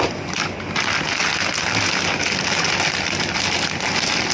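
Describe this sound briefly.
Clear plastic bag crinkling as it is handled.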